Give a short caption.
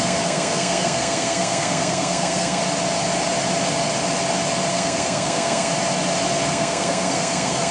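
Kaeser CS 121 100 hp three-phase rotary screw air compressor with a rebuilt airend, running loaded: a loud, steady machine drone with one constant tone over a hiss.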